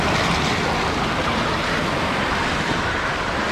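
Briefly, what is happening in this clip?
Steady rush of water from an artificial waterfall pouring inside a rock tunnel over a lazy river.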